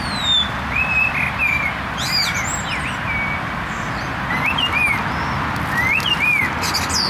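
Birds chirping: a string of short whistled chirps that rise and fall in pitch, with some higher calls, over a steady background hiss.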